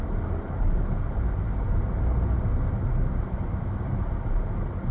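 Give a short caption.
Steady low rumble of a car driving on a wet road, heard from inside the cabin.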